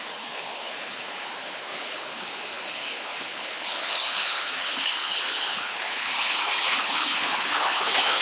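Steady outdoor background hiss that slowly grows louder, with a few faint high whistles above it.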